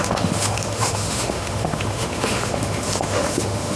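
Cairn terrier mother licking a newborn puppy still in its birth sac: irregular wet tongue clicks and smacks. A faint steady hum runs underneath.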